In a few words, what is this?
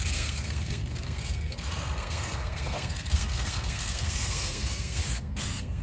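spray bottle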